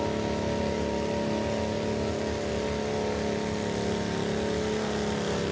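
Stock V-twin tractor engine running steadily at high revs under pulling load, its pitch falling away near the end as the revs drop.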